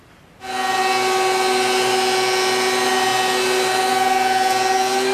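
Ridgid R4331 benchtop thickness planer switched on about half a second in, its motor and cutterhead coming up to speed at once and then running with a steady whine.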